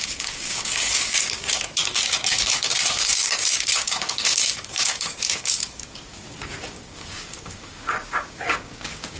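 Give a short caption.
Crinkling and tearing of the plastic wrapper of a Nongshim Chapaghetti instant-noodle packet and its sauce-powder sachet.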